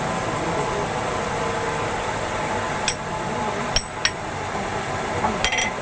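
A hammer with a freshly fitted wooden handle tapping on metal. There is a sharp metallic tap about two and a half seconds in, two more about a second later, and a quick run of taps near the end, each with a short bright ring, over steady background noise.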